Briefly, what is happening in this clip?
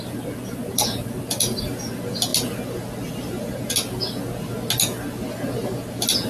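Computer mouse clicking: about ten short, sharp clicks at irregular intervals, over a faint steady hum.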